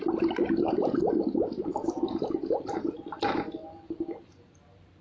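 Water sloshing and gurgling in a plastic bucket around a submerged Kiyosaki PSP2400 submersible pump as it is tried out, stopping abruptly about four and a half seconds in.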